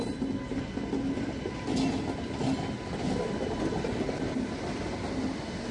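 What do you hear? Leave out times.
Electric locomotive and a rake of LHB passenger coaches passing close by over station pointwork. Steady rumble with wheels clacking over rail joints and points, some wheel squeal and a few sharp clanks.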